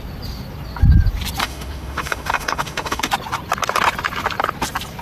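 Irregular light clicks and taps of wires and plastic screw-terminal connectors being handled on a wooden switchboard, with a single dull low thump about a second in.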